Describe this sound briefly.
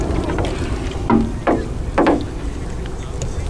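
Outrigger canoe knocking as it is handled at a wooden dock: four short, hollow-sounding knocks.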